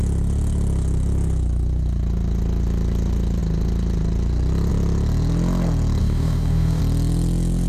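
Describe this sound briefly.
Can-Am Spyder F3 Limited's Rotax 1330 three-cylinder engine, heard from right beside its catalytic-converter-delete exhaust. It rolls at low revs with a few short blips of the throttle.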